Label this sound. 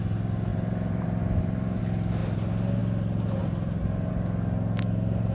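motor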